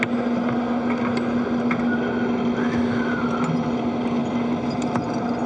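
Steady spacecraft cabin ventilation: a constant hiss of air-circulation fans with a steady low hum underneath. A few light clicks are heard as the cabin is moved through.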